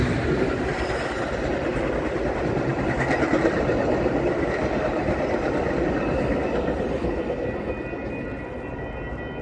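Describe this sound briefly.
Metra commuter train of bilevel passenger cars passing close by, wheels rumbling and clacking over the rails.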